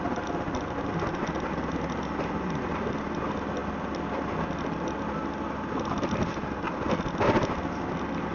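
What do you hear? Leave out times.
Loud, steady rumbling road noise from a moving vehicle, as picked up by a dashcam.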